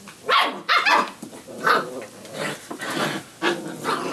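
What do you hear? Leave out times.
A litter of six-week-old Samoyed puppies barking and yipping in rough play, with growly stretches between the barks.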